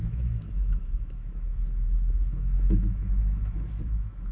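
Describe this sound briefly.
Motorhome on the move: a steady low engine and road rumble.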